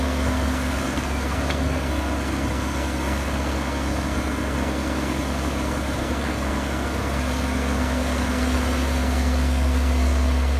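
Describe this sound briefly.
Diesel engine of a Caterpillar crawler excavator running steadily while it digs and loads soil, swelling in level a few times as the hydraulics take load on the dig-and-swing cycles.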